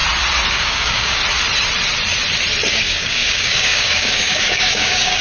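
Masala paste frying in mustard oil in an aluminium kadai, giving a faint steady sizzle that gets a little louder past halfway, when a spatula stirs it with a few light scrapes.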